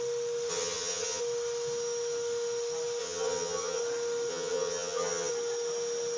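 A motor-driven machine running steadily: a constant whine with a hiss over it.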